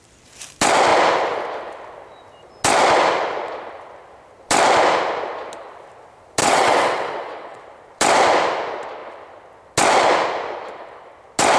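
Rock Island Armory 1911 pistol in .45 ACP fired seven times in slow, steady succession, about one shot every two seconds, each shot trailing off in a long fading echo. The pistol cycles every round without a malfunction.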